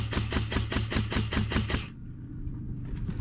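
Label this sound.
airsoft gun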